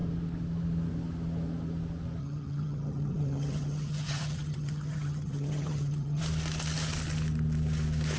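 An engine drones steadily at a constant pitch. From about halfway in, irregular rushes of wind rustle come over it.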